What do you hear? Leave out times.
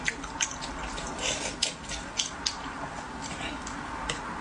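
Close-miked eating of braised fish: chewing and lip-smacking with frequent short, sharp clicks, over a steady low background hum.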